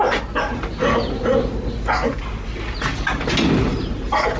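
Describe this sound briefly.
Birds giving a scatter of short chirps and calls.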